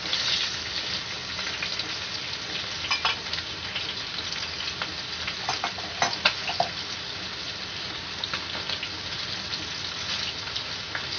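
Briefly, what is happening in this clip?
Breaded pieces frying in hot oil in a wok, a steady sizzle with scattered sharper crackles and pops.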